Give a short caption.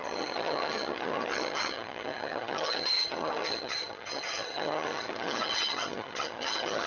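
C11 steam locomotive approaching and growing louder.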